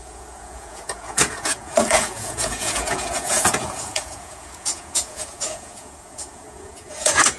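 Scattered light clicks and knocks of a hard plastic pump housing being handled and fitted back together, the sharpest about one and a half seconds in and a short cluster near the end.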